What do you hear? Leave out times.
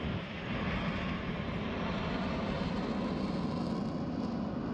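Jet engine noise from a formation of Black Eagles T-50B jets flying overhead, each powered by a single turbofan. The noise is loud and steady.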